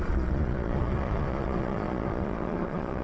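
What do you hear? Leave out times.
Wind rushing over the microphone and tyre noise on asphalt from an e-bike riding along, with a faint steady low hum underneath.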